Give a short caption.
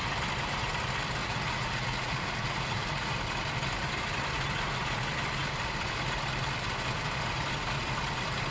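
Go-kart engines idling on the starting grid.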